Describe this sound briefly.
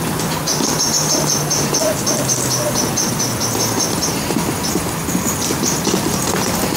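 Hoofbeats of a young foal and a mare on paddock turf.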